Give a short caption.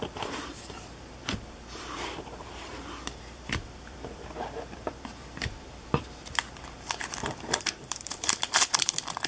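Trading cards slid and flicked one behind another, making scattered soft clicks.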